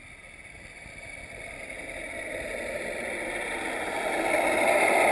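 Radio-controlled model boat running on the water, its motor and wash growing steadily louder as it approaches and loudest near the end.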